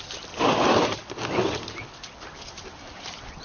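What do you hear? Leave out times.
Guinea pigs moving about in their pen.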